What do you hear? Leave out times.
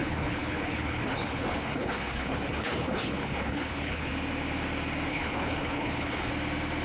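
Backhoe loader's engine running steadily.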